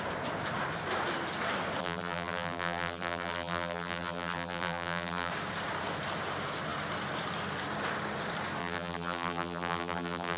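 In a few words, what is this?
excavator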